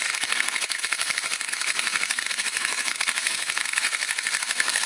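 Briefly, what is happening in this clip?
Tesla coil with a ring-shaped halo toroid, sparking steadily from the rim of the ring with a loud, continuous buzz of electrical discharge.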